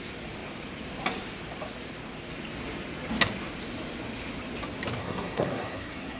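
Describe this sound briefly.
Sharp plastic clicks and clacks from a Bruder Scania toy livestock truck's hinged tailgate ramp and gates being opened, folded out and shut by hand.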